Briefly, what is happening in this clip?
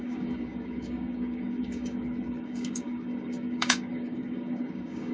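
Light, scattered clicks and taps of small metal gun parts being handled, about eight.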